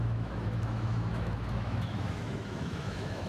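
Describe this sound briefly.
Steady noise of passing road traffic, with a low engine hum that drops out and comes back.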